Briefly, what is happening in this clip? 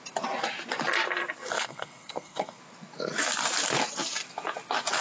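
Foil-wrapped trading card packs and their cardboard hobby box being handled: irregular crinkling and rustling of wrappers with small clicks and knocks as packs are pulled from the box and stacked on a table.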